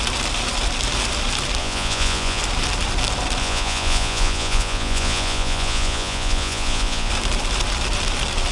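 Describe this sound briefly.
Steady low road rumble and crackling rain hiss inside a 2010 Toyota Camry at highway speed on wet pavement, with rain hitting the windshield and body.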